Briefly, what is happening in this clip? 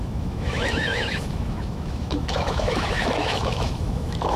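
Water splashing and trickling alongside a kayak as a small red drum (puppy drum) is brought in.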